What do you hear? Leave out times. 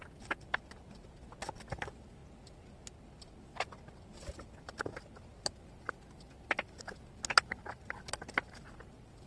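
Wooden jigsaw puzzle pieces being picked up, shuffled and set down on a cork board: scattered faint clicks and taps, sometimes several close together, over quiet room tone.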